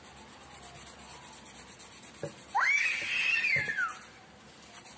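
A toddler's high squeal about two and a half seconds in, lasting over a second, rising quickly, holding, then falling in pitch. It sits over the fast, steady scratching of a felt-tip marker colouring in cardboard.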